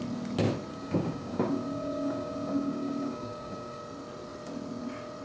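Two knocks, then the home-made honey extractor's stepper motor runs with a steady faint whine. The extractor's drive has just become much harder to turn, as honey gums the unlubricated upper shaft bearing.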